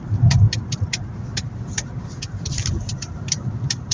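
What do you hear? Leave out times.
Inside a moving car: steady low engine and road rumble.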